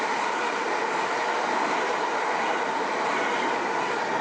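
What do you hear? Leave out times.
Southern Class 377 Electrostar electric multiple unit running through the station at speed without stopping.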